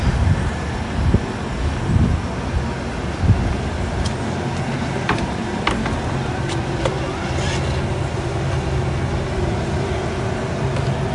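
A steady low mechanical hum that settles in about three and a half seconds in, after gusty low rumbling from wind on the microphone, with a few light clicks in the middle.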